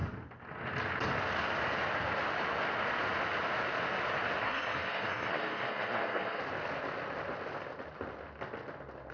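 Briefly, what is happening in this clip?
A thump.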